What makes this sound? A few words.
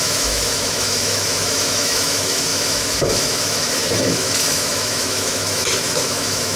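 spoon and pot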